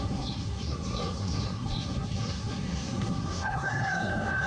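A rooster crowing: one long, held call that starts about three and a half seconds in, with faint high chirps of small birds throughout.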